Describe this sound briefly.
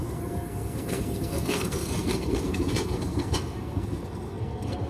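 Tram running on rails: a steady rumble with a faint whine and scattered clicks.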